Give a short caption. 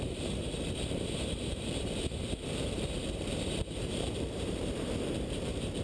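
Steady low rumble of a car driving along a road: tyre and wind noise at an even speed.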